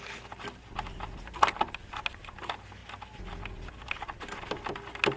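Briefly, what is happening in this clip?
Scattered clicks and light metallic knocks of a socket wrench and fittings being handled as a car battery's terminal connectors and retaining bracket are fitted, with rustling from gloved hands working in the engine bay.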